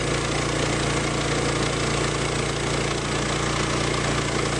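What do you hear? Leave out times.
Woodland Mills HM122 portable bandsaw mill running steadily under load, its gas engine driving the band blade through a log.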